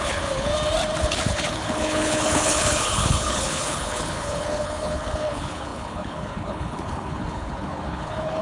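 Large radio-controlled monohull race boat running flat out: a steady motor whine with hissing spray, loudest about two seconds in, then fading as the boat moves off.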